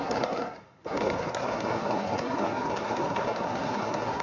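Mini portable 505 sewing machine running steadily as it stitches through fabric; it stops briefly about a second in, starts again, and stops near the end.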